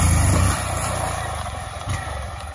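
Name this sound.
motorcycle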